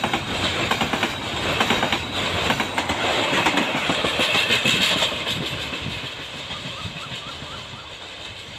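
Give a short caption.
Container flat wagons of a long freight train rolling past close by, their wheels clattering over the rail joints in a fast, uneven rhythm.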